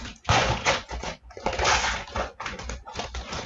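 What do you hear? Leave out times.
Foil wrapper of a hockey card pack crinkling and tearing as it is opened by hand.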